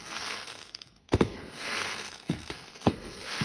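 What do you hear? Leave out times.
Garden fireworks going off in a rapid multi-shot barrage: a dense run of bangs and crackles as shots launch and burst.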